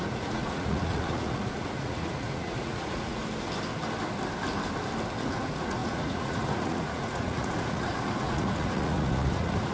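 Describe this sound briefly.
Heavy rain pouring steadily onto parked cars and pavement, a dense even hiss.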